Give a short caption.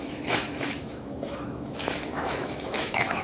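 Scattered light clicks and rustling from things being handled close by.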